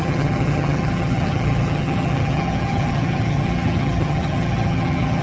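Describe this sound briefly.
Kubota compact tractor's diesel engine running steadily under the operator, loud and close.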